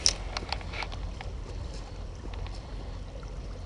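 Low, steady wind rumble on the camera microphone outdoors, with a few light clicks in the first second.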